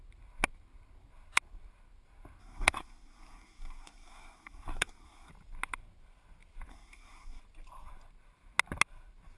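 Rustling and swishing of tall dry grass as a person pushes through it on foot, with sharp cracks scattered irregularly through it, two close together near the end.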